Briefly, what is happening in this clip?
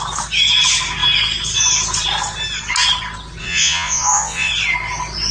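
Small birds chirping faintly, many short overlapping calls, with a few sharp clicks.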